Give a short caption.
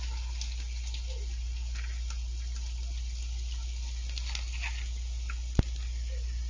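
Hot oil sizzling in a frying pan, a faint steady hiss over a low hum.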